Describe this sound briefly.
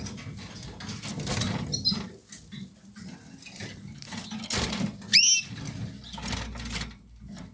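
Close, irregular rustling and scratching with soft knocks, among nesting fibres, with a few brief high chirps from a canary.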